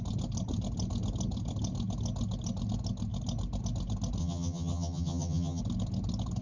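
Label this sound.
truck engine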